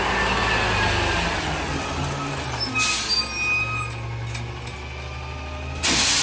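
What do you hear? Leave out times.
Rear-loader garbage truck's diesel engine running, revving up and down repeatedly as the hydraulic packer cycles, with metal clanks.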